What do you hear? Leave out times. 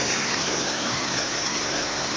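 Steady rush of heavy rain and muddy floodwater flowing over the ground, with scattered faint ticks of drops.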